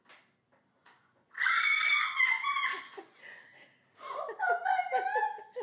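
A young girl screams with delight: one long high-pitched shriek about one and a half seconds in, then excited squealing and laughing near the end.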